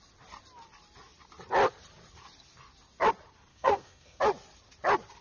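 A dog barking in play among several romping dogs: five loud single barks, the first about two seconds in, then four more, each about two-thirds of a second apart, from about three seconds in.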